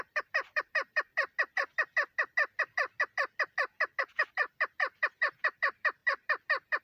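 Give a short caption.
Chukar partridge calling: a few scattered notes.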